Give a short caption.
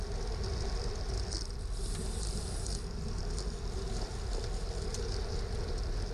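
Wind rushing over the microphone of a road bike's action camera at about 25 mph in a racing pack, with steady tyre noise on the pavement and a few sharp clicks.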